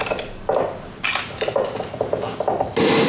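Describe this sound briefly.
Tableware being handled: several light clinks and knocks.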